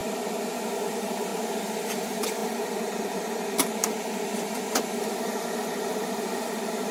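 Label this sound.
frying pan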